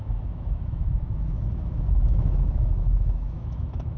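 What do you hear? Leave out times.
Low, steady rumble of road traffic noise from cars on the freeway.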